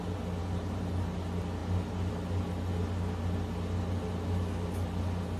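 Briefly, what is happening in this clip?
A steady low machine hum throughout.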